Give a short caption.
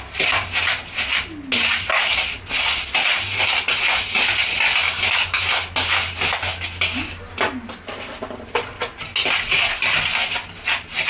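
A spoon beating and scraping against a plastic mixing bowl in rapid strokes as margarine and sugar are creamed by hand for a cake batter, with a couple of brief pauses.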